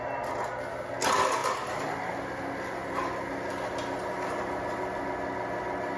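1/14 Tamiya Grand Hauler RC truck running steadily under load as it drags a pull sled slowly across concrete. A short, louder burst of rasping noise comes about a second in.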